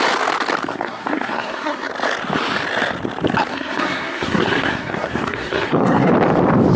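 Long-blade Norwegian skates (noren) scraping and crackling over rough, snow-dusted natural ice, with irregular sharp ticks stroke after stroke. About five and a half seconds in, a louder steady rush of noise takes over.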